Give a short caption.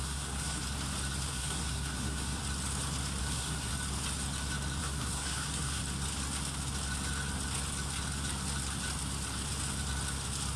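Peanut threshing machine running steadily as harvested vines are fed through it: a low, even drone with a constant rushing hiss.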